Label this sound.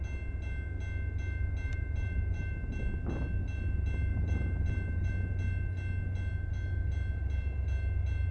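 crossing bell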